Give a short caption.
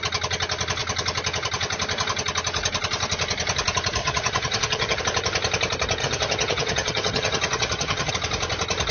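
Small engine of a motorized outrigger boat (bangka) running steadily under way, with a rapid, even beat.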